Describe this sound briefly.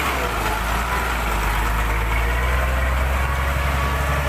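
Engine of a loaded modified logging truck running over a rough road.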